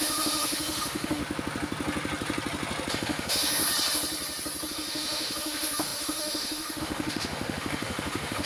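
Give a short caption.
A 28 hp diesel engine runs steadily, driving the circular saw blade of a mobile sawmill. The blade cuts along a wooden plank with a high hiss over the engine in three stretches.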